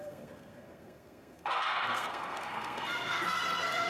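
Starting pistol for a 4x100 m relay fired once, about one and a half seconds in, as the loudest sound. Spectators then shout and cheer as the sprinters leave the blocks.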